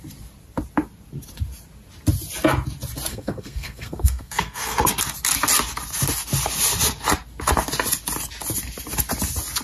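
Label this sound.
paper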